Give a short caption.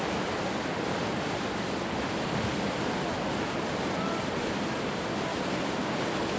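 Loud, steady rush of whitewater rapids: fast-moving river water churning without a break.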